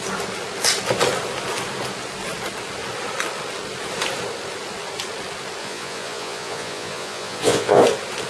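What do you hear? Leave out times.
Washi tape being handled and stuck onto a paper planner page: faint ticks and rustles.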